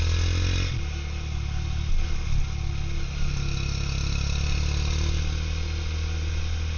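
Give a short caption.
A Honda New Megapro FI's single-cylinder engine running as the motorcycle rides, its note rising and falling with the throttle through the bends, with wind noise on the microphone.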